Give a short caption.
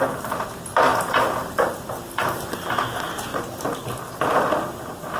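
German Shepherd puppy gnawing and licking a ham bone on the crate floor: irregular knocks and clatters as the bone is pushed and scraped against the floor tray.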